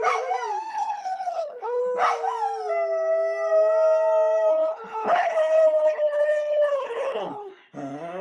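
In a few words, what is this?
dog howl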